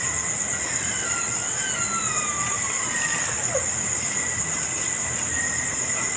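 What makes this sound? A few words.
crickets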